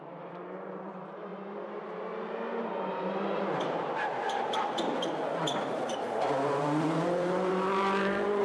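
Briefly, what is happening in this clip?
Ford Focus RS WRC rally car's turbocharged four-cylinder engine driven hard, its pitch climbing through the gears and dropping off again, several times over as the car passes. Sharp cracks come in places among the revs.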